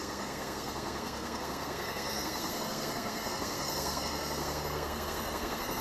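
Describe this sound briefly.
Turbine helicopter running on the ground, a steady high whine over the rotor beat. It grows gradually louder.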